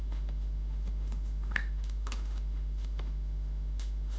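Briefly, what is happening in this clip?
Eating sounds.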